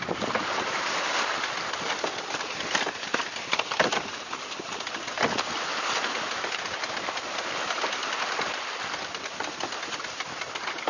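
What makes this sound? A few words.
hull water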